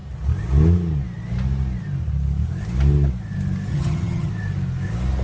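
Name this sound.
jeep engine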